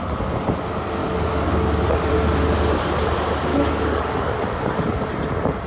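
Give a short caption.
CrossCountry HST running through the platform.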